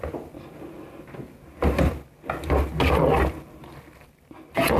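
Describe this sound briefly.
A spatula stirring spaghetti in thick cream sauce in the metal inner bowl of a Moulinex 12-in-1 multicooker. It makes short, irregular bursts of scraping and knocking against the bowl, with brief pauses between strokes.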